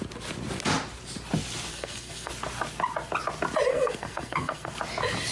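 Kitchen handling sounds: bowls, a baking pan and utensils knocked and clinked on a counter, with one sharp knock about a second in and a quick run of clinks and taps near the middle.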